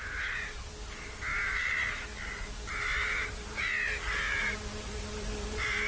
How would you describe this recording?
end of 'soundwalk' with binaurals from end of West Bay path, amusement hall at caravan park, water-gate into harbour from the bridge.